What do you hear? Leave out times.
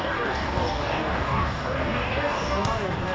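Dodgeballs bouncing and smacking off the gym floor, walls and players, with a few sharper hits standing out, over constant calling and chatter from many players across the courts.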